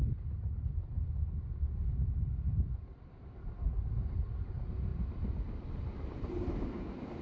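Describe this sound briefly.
LNER Azuma bi-mode express, running on its diesel engines, passing directly beneath.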